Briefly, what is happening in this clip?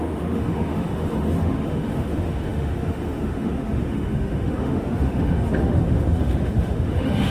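Car engine and road noise heard from inside the cabin: a steady low drone while driving.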